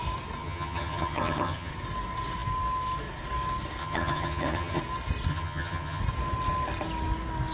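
Small 12 V DC gearmotor of a sliding-gate opener running, a steady high whine over a low rumble, with a few light clicks about a second in and again three and a half to four and a half seconds in.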